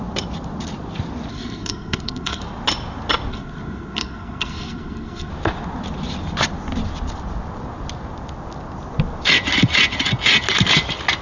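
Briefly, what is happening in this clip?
Hatchet work on wood: scattered sharp knocks.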